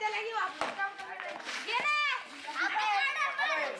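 Children shouting and calling out to one another during a game of street cricket, with one sharp knock a little under a second in and a long high-pitched call about two seconds in.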